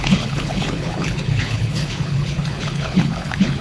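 A young macaque nibbling and chewing a snack: small, irregular clicks and crunches of eating, over a low steady hum.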